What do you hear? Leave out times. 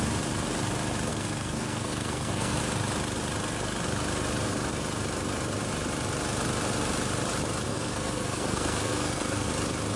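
Small motorboat's engine running steadily at cruising speed: a constant, even drone, with water rushing along the hull.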